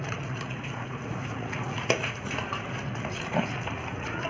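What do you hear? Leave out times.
Two pigs eating moist rice mash from a metal bowl: wet, sloppy chewing and snuffling with scattered clicks of snouts and teeth against the bowl.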